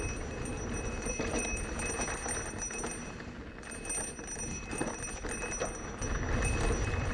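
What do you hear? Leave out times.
Giant Trance E+ 2 electric mountain bike riding down a dirt trail: a continuous low rumble with rattling from the ride, and a steady high-pitched tone running over it.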